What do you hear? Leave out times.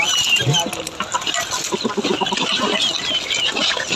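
Chickens clucking, with short high chirps throughout and scattered light clicks.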